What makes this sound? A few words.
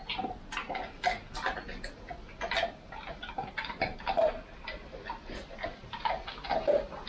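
clicks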